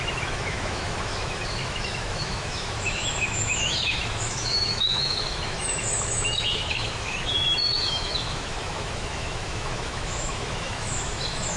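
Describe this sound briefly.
Nature ambience of many small birds chirping and calling in short, overlapping phrases over a steady background hiss.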